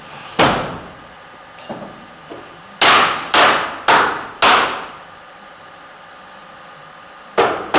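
Nails being driven into a wooden pallet, sharp hits with a short ringing decay: one about half a second in, then four loud strikes about half a second apart, and near the end a quicker run of about six.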